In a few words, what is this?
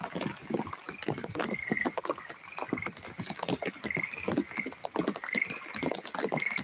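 frog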